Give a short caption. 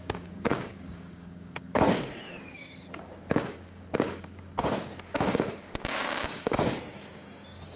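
Fireworks from a Bright Star Dam Busters barrage pack going off: a fast run of bangs and crackling.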